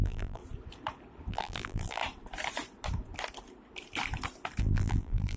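Crinkly plastic packaging crackling in bursts as hands grip and open it, with a few dull handling bumps.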